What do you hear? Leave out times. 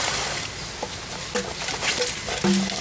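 Wooden planks knocking as they are set down in an earth pit.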